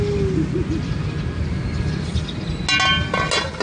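Aluminium cooking pot and its metal lid clinking together about four times in quick succession near the end, each strike ringing briefly. A steady low background murmur runs underneath.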